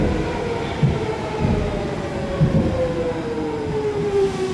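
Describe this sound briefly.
Interior ride noise of a Stockholm metro C6 railcar: the traction motor whine slides steadily down in pitch as the train slows, over rumble and wheel clatter on the track.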